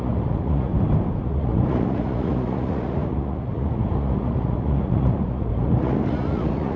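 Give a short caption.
Airflow from a hang glider's flight buffeting the wing-mounted camera's microphone: a loud, deep, unsteady rush of wind noise that swells and dips.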